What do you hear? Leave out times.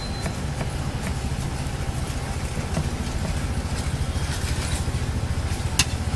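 A steady low engine rumble, like an idling motor vehicle, runs under a knife chopping coriander on a wooden board.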